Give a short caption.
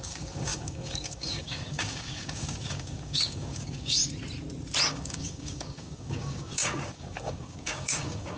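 Wild boar ribs grilling on a wire mesh over a drum-can fire.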